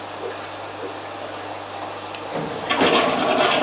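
Water rushing from a pump's outlet pipe into a drain, starting about two and a half seconds in and growing louder. It is the first water pumped from a barrel of RO water, run to waste to flush out the pipe.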